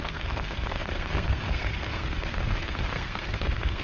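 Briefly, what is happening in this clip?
Steady rain falling on the flooded rice-field water, a dense hiss full of small drop hits.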